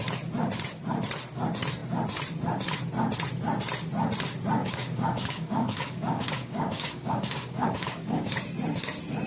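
Zipper-lock plastic bag making machine running, its film-feed and seal-and-cut cycle making a steady rhythmic clatter of sharp clicks with a pulsing low thud, about two and a half cycles a second.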